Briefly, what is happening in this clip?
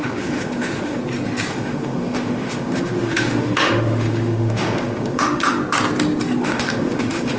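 Scattered light clicks and taps of a thin wooden veneer cup piece being handled and bent into shape by hand, over a faint steady hum.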